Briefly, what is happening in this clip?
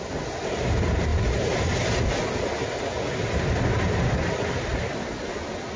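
Sea surf breaking and foaming over rocks.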